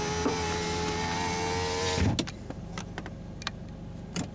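Power window motor of a 2007 Mazda 3 running for about two seconds, a steady whine that dips slightly in pitch before stopping with a thump as the glass seats. A few light clicks follow.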